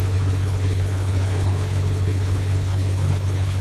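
Tour boat's engine running steadily under way, a loud low drone over the rush of water churned up in its wake.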